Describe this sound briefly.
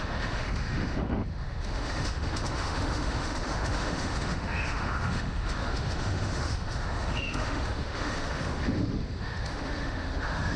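Mountain bike ridden fast down a hard-packed dirt downhill trail: a steady rush of wind over the on-bike camera's microphone mixed with tyre roar and frequent knocks and rattles from the bike over rough ground, with a few short high chirps.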